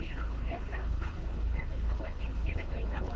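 Car engine idling, a steady low rumble, under voices talking.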